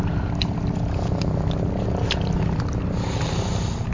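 Steady low motor hum, with a short burst of hiss about three seconds in.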